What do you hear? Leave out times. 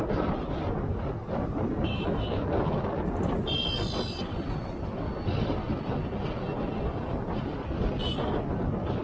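Road traffic noise heard from a moving vehicle: a steady rumble of engines and tyres.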